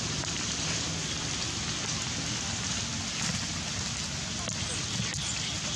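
Steady rain falling on stone and wet ground, with a few sharp drop taps, the loudest two near the end.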